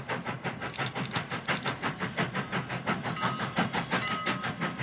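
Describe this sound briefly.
Canadian National 89, a 2-6-0 steam locomotive, working hard under load with a fast, even exhaust chuff that grows steadily louder as it approaches.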